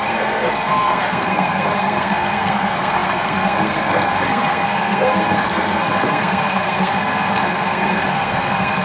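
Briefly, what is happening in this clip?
Prusa Mendel i2 3D printer running, its stepper motors whining steadily as the print head lays down infill.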